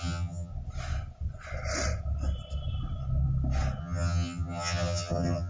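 Pencil scratching on paper in a series of short, quick strokes as lines are drawn, over a steady low hum.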